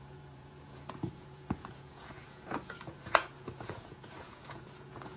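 Oiled chicken wings tossed by a gloved hand in a stainless steel mixing bowl: irregular wet knocks and taps against the metal, one louder knock about three seconds in, over a faint low hum.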